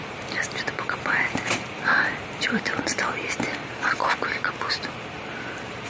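Hamster chewing fresh grass: quiet, scattered small crunching clicks and rustles, with faint whisper-like noise.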